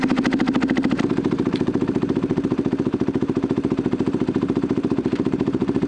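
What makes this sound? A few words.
motorcycle engine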